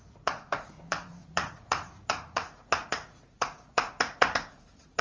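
Chalk writing on a blackboard: an irregular run of short, sharp taps, about three a second, as each letter is struck onto the board.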